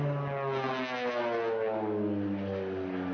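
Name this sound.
propeller aircraft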